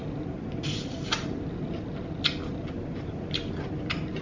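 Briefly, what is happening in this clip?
Close-miked eating of pho: wet chewing of a mouthful of rice noodles.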